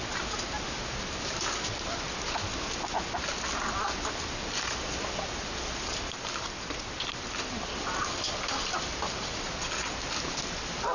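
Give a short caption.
Flock of domestic hens clucking in short, scattered calls while they peck at a hanging head of lettuce, with frequent sharp clicks of beaks striking the leaves.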